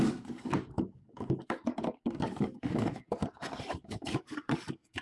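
A hard trading-card box being handled by hand: a quick run of knocks, taps and scrapes as the box is picked up and moved, with the loudest knock just after the start.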